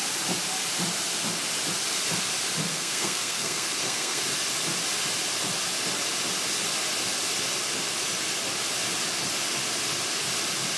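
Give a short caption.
GWR Manor class 4-6-0 steam locomotive standing and simmering, with occasional clicks and knocks.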